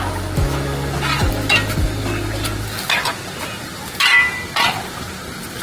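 Rocks clattering and crunching underfoot on a loose stone bank, with sharp knocks of a metal shovel against stone over a steady hiss. The loudest knock, with a brief metallic ring, comes about four seconds in.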